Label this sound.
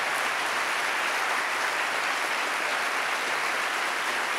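applause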